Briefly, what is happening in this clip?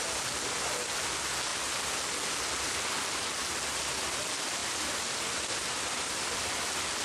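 Heavy rain in a strong wind, pouring down steadily as a dense, even hiss.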